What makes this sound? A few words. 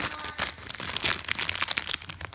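plastic bag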